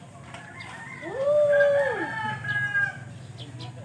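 A rooster crows: one long crow starting about a second in that rises, holds and falls away, with a second, higher-pitched crow overlapping it and running on about a second longer.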